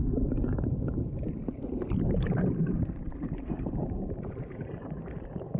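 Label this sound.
water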